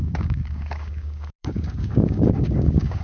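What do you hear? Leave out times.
A large dog panting in repeated short breaths, open-mouthed, as it walks over loose dirt.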